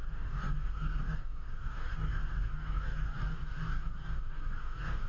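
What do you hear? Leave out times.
Mazda MX-5's four-cylinder engine running steadily at cruising speed, mixed with wind rush and tyre noise as picked up by a camera mounted on the bonnet.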